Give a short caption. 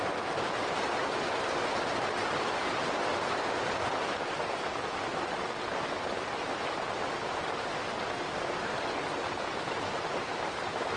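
Heavy downpour pouring steadily onto wet pavement and trees.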